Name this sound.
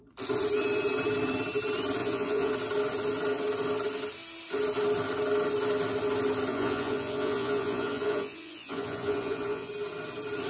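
drill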